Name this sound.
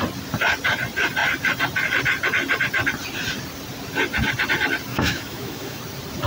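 marker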